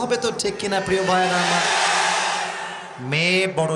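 A man's amplified voice, then a large crowd shouting back in unison for about a second and a half, loud and sustained before it fades, followed by a short rising call.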